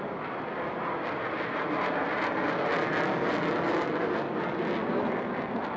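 Jet aircraft flying past, its engine noise swelling to a crackling peak about halfway through and then easing off.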